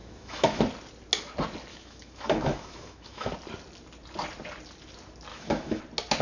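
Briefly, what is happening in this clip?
Metal tongs mixing sauced pulled pork in a slow cooker crock.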